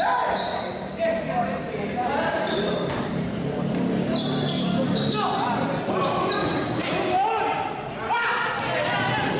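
A basketball being dribbled on a hard court floor, with repeated bounces, under steady shouting and calling from players and spectators that echoes around a large gym.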